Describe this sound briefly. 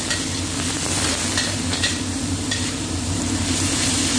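Cucumber strips and garlic stir-frying in a metal wok: a steady sizzle.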